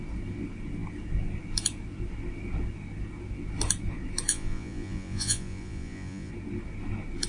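Five sharp computer mouse clicks, one to two seconds apart, over a faint low room hum.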